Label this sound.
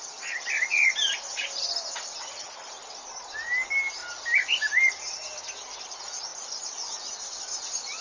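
birds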